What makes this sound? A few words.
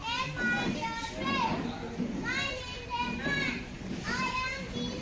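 children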